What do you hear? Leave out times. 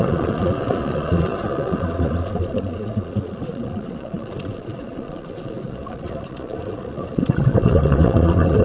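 Underwater sound as picked up by a diver's camera.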